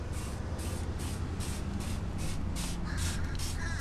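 Hand trigger sprayer on a bottle of Earth's Ally Disease Control being squeezed over and over, about three short hissing sprays a second, misting a plant-based fungicide onto bean vines against powdery mildew.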